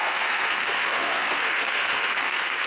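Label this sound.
audience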